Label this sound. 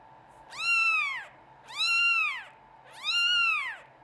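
kitten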